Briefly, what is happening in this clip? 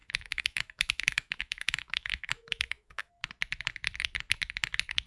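Continuous typing on a mechanical keyboard with lubed Akko Cream Blue V3 tactile switches, an FR4 plate, GMK keycaps and no case foam: quick runs of keystrokes with a few brief pauses.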